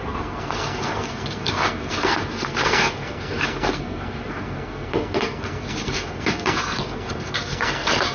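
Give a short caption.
Cardboard box flaps rustling and being handled, with hard plastic washing-machine stand cups clicking and knocking as they are taken out and set down on a hard tabletop.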